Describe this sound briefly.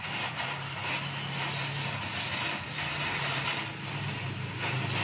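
Gas welding torch hissing as it welds a steel exhaust pipe under a car, the hiss swelling and easing in patches. A steady low motor drone runs underneath.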